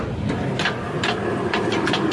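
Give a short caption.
Miniature live-steam locomotive moving along its track.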